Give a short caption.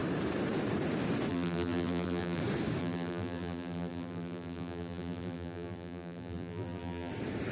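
Ocean surf breaking and washing up a sandy beach.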